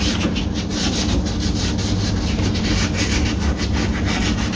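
Wet-and-dry sandpaper (400 grit) rubbed by hand in quick back-and-forth strokes over the top of a plastic headlight lens, a steady scratchy rub. It is the coarse wet-sanding stage that cuts back the frosted, yellowed surface so a clear coat will stick.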